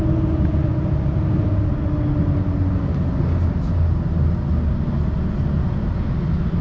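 Electric tram running along its track, heard from inside the car: a steady low rumble of wheels and running gear, with a steady motor tone that fades out about three seconds in.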